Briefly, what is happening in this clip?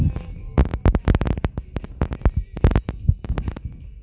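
Live drum kit played through a PA in loud, irregular hits rather than a steady beat, deep thuds mixed with sharp strikes that ring high.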